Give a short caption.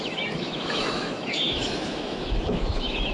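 Small birds chirping and twittering over the steady rush of flowing river water.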